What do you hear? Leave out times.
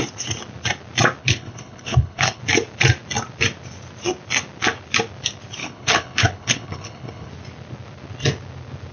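A deck of oracle cards being shuffled by hand.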